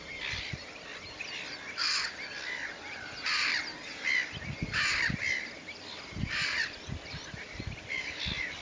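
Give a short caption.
Wild birds calling.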